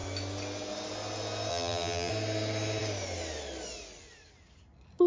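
Electric random orbital sander running steadily on bare metal, taking off surface rust, then switched off about three seconds in, its pitch falling as it spins down. A loud steady whine starts just before the end.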